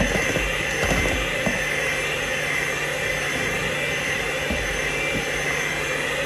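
Polaris electric hand mixer running steadily, its beaters churning thick dough in a stainless steel bowl.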